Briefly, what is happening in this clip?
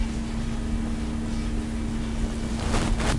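A steady low hum with a rumble under it.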